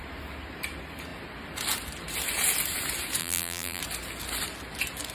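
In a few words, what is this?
plastic bag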